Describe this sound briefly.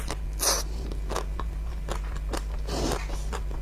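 Crunching bites into the hard coloured coating of ice cream bars, a run of sharp irregular cracks with a few longer crunches and some chewing, over a steady low hum.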